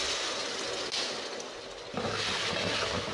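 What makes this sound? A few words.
sizzling pot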